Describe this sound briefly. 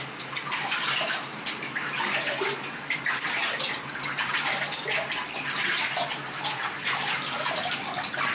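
Water splashing and sloshing in a shallow stainless-steel sink as a cat is washed by hand, in irregular, uneven splashes.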